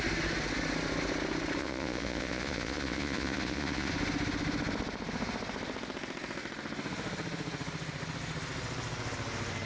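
Firefighting helicopter overhead, its main rotor beating in a fast, even rhythm over the engine's whine; a little quieter after about five seconds as it moves off.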